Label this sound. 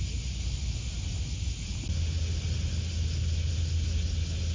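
ambience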